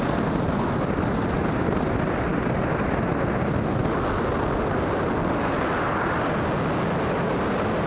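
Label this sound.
wind noise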